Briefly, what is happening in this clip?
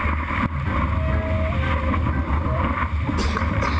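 Water rushing and splashing over a camera mounted on the nose of a surfboard while the board is paddled into and ridden along a breaking wave: a loud, steady rush with heavy wind-and-water buffeting in the low end.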